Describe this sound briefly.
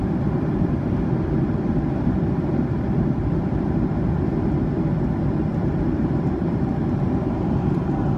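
Steady cabin drone of a jet airliner in flight: engine and airflow noise heard from inside the cabin, mostly low and even, with a few faint steady tones above it.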